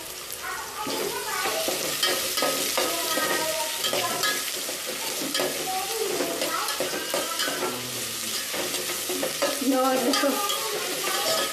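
Chopped onions and green chillies sizzling in hot oil in a metal pot, stirred with a spatula that clicks and scrapes against the pot again and again. The onions are being fried until soft, the first stage of a pumpkin palya.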